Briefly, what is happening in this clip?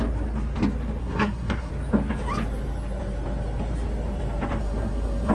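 Kobelko SK200 crawler excavator's diesel engine running steadily while it digs and lifts wet mud.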